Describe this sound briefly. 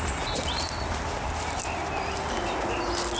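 Woodland songbirds chirping in several bursts of quick twittering, over a steady outdoor hiss.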